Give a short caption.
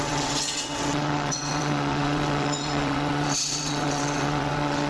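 Steady low hum of casting-workshop machinery.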